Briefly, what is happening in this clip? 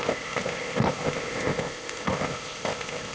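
Irregular clicks, taps and rustling from metal tweezers working inside a plastic terrarium and among loose substrate.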